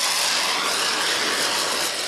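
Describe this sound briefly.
Steady hiss of an oxy-fuel torch flame heating cast iron while bronze brazing rod is melted into the joint.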